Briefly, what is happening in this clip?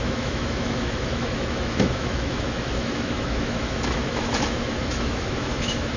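A steady mechanical hum with a faint low tone held throughout.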